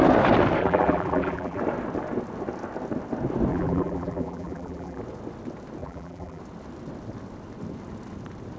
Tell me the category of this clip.
Sound effects > Natural elements and explosions